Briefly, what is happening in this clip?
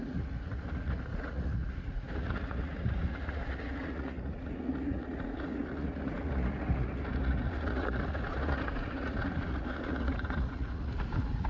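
Mountain bike riding down a dirt trail, heard from a GoPro on the rider: wind buffeting the microphone over the steady running noise of the bike and tyres.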